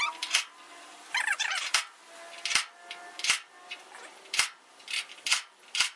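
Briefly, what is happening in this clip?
Rusted sheet metal of a Pontiac Firebird quarter panel being flexed and worked by hand while still spot-welded to the body: a dozen or so sharp clicks and taps.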